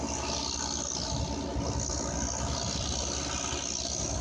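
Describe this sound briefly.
Diesel farm tractors running at work, one pulling a hay rake and one pulling a round baler.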